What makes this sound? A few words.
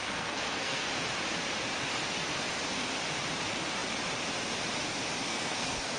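stream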